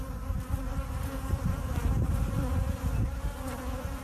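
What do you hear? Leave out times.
Many honeybees buzzing steadily close up, a droning hum that wavers slightly in pitch.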